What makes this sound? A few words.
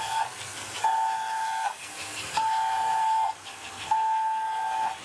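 toy train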